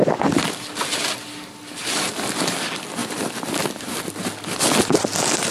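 Rustling and clicking handling noise on a handheld phone microphone as it shakes in the hand, with a few sharp clicks near the end.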